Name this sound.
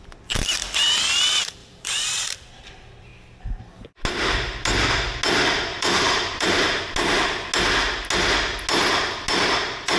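hammer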